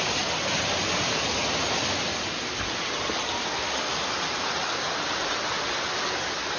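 Steady rush of water from a rocky stream below a waterfall, dropping a little in level about two and a half seconds in.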